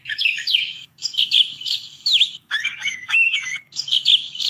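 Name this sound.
budgie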